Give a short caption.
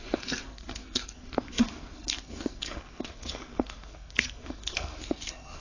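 Close-miked eating: crunching and chewing crispy fried chicken and fries, with frequent short crisp crackles and wet mouth clicks.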